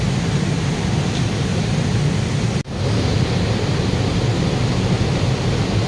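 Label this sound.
river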